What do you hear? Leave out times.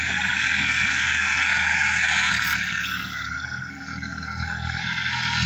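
Sonalika DI-50 RX tractor's diesel engine running steadily under load as it pulls a rotary tiller through the soil.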